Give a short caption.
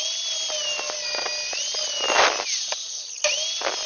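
Bosch circular saw making a series of short cuts around the edge of a round wooden board, its motor pitch dipping under each cut and recovering.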